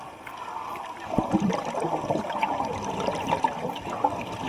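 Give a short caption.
Muffled underwater noise through a camera's housing: water sloshing and gurgling, with a few short hissing spells of bubbles.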